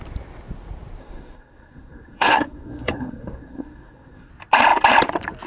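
Two short, loud airsoft shots about two and a half seconds apart, each a sharp burst of noise. A crisp click follows the first, and several clicks come with the second.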